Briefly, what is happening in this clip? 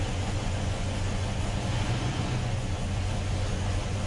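A 1979 Chevrolet Monte Carlo's built 355 small-block Chevy V8 idling steadily.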